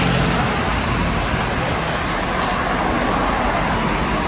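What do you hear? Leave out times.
City road traffic.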